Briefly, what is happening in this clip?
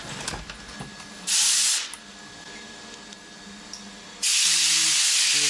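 Three hissing blasts of pressurised spray.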